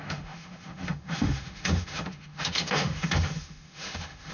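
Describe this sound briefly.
Handling noises as a remote drain plug cable is fed through a hole into a fiberglass boat compartment: irregular knocks, scrapes and rustles of the cable and hands against the hull, a dozen or so sharp ones scattered through.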